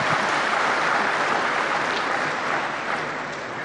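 Audience applauding, fairly faint, tapering off slightly toward the end.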